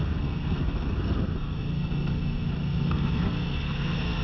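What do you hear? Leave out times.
Motorcycle engine running steadily while riding on a gravel road, with tyre noise and many small ticks from the gravel, and wind over the microphone.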